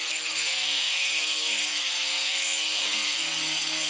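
Handheld angle grinder with a carving disc running and grinding into a walnut block: a steady motor tone under a rough, even hiss.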